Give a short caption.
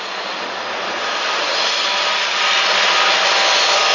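Diesel-hauled freight train passing.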